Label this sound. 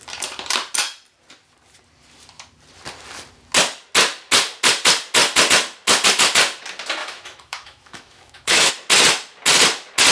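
airsoft rifle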